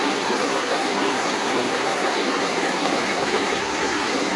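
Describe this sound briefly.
Mountain river rushing over rocks: a steady, loud wash of whitewater.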